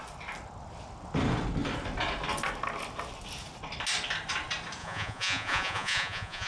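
A steel tube farm gate swung shut with a clank about a second in, then a chain rattling and clinking several times as it is wrapped around the gate post and latched.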